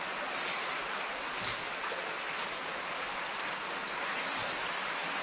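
Creek water rushing steadily through a stone culvert tunnel, with a few footsteps in the water, the loudest about one and a half seconds in.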